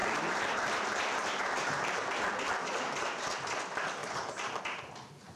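Audience applauding, a dense patter of many hands that fades away about four and a half seconds in.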